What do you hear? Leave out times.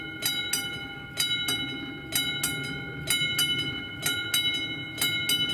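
Level-crossing warning bell of an AŽD 71 crossing ringing with evenly repeated strikes that each ring on, signalling an approaching train. A low rumble runs underneath.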